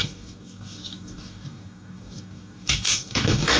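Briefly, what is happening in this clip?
Small parts and tools being handled on a workbench.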